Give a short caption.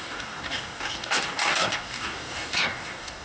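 A few sharp clicks and knocks of hands working the control board and cover inside a Suburban RV furnace's opened compartment, as the board is worked loose to slide out of its slot.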